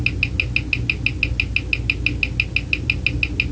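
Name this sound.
watch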